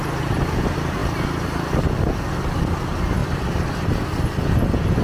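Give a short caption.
Steady rumble of road vehicle noise.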